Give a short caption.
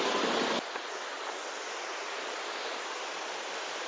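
Rushing white water of the Cachoeira Jaguari's stepped cascades and rocky rapids, a loud, steady wash of noise.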